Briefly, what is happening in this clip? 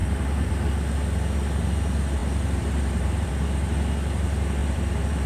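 Large steel fishing boat's diesel engine running at a steady idle: a continuous deep drone with no change in pace.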